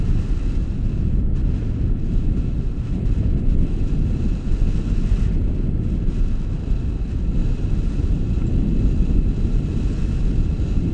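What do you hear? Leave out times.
Airflow buffeting a camera microphone during a tandem paragliding flight: a loud, steady low rumble with a faint, steady high whistle.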